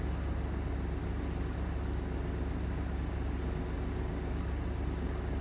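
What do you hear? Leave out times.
City bus engine idling steadily, heard from inside the bus while it stands still, a deep even hum.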